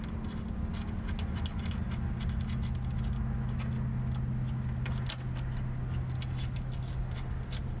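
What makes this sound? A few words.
socket ratchet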